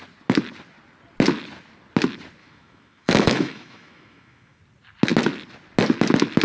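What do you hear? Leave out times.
Rifle fire on a range from several M4-style carbines: about two dozen single shots at an irregular pace, some in quick pairs and clusters, each with a short echo.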